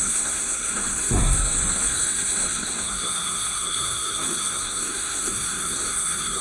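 Dental saliva ejector (low-speed suction) held in the mouth, running with a steady hiss, with a brief low bump about a second in.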